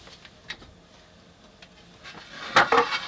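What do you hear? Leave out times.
Pallet-wood boards being handled and laid on a wooden counter: a dozen or so sharp knocks and clatters of wood on wood, with a few brief scrapes of boards sliding, over a faint steady hum.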